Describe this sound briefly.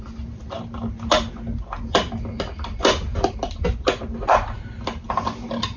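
Irregular clicks and taps of a small plastic gadget and its parts being handled, probably the clock camera's back cover being fitted.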